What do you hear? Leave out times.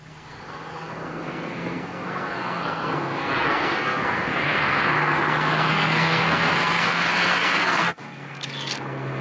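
Mazdaspeed3's turbocharged four-cylinder engine and tyres as the car drives by, a steady engine note in cut-together takes.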